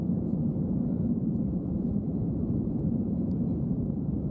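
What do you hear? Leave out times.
Steady low rumble inside the cabin of an Airbus A320-200 as it taxis, heard from a window seat over the wing, with the engines running at low thrust. The level holds even throughout, with no spool-up.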